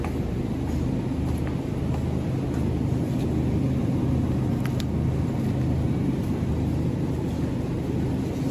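A steady low mechanical rumble with a droning hum, unchanging throughout, with a few faint clicks.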